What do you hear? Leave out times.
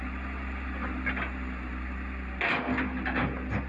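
TATA Hitachi 210 excavator's diesel engine running steadily as the machine digs, with sharp knocks and clanks from the bucket and arm working into the soil.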